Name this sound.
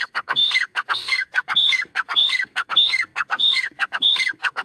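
grey francolin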